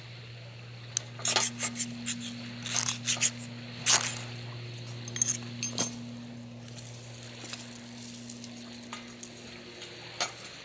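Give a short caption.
Dry twigs snapping and clattering as they are broken and dropped into a folding steel wood stove, a scatter of sharp clicks and knocks.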